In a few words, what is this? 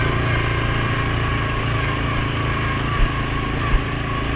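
ATV engine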